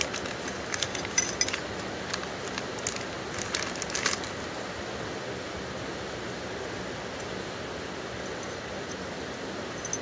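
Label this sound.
mixer beaters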